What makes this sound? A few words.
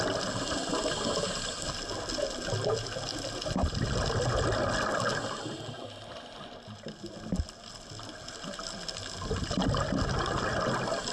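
water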